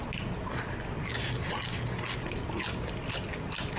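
Close-miked eating sounds of a man chewing and biting cheese-covered fried onion rings: a sharp click about a third of a second in, then scattered wet clicks and crackles of chewing from about a second in.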